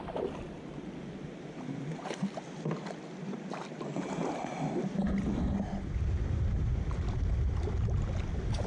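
Water splashing and lapping against a plastic sit-on-top fishing kayak, with a few sharp knocks on the hull. A low rumble of wind on the microphone comes in about halfway through.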